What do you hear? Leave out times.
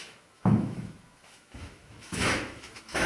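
Sandpaper wrapped over soft foam pipe insulation, rubbed back and forth across the flat face of a wooden door as a homemade hand sander.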